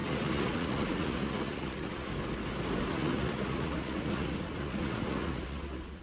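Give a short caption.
Heavy wind-driven rain pelting a car's windscreen and roof, heard from inside the car.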